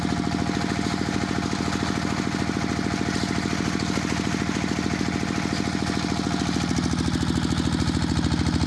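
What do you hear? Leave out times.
Small stationary engine running steadily, driving the belt pulleys and gear-and-chain drive of a jhalar water lift.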